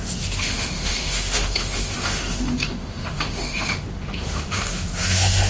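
A paper burger wrapper crinkles as a mushroom Swiss burger is handled, then a bite goes into its toasted bun near the end.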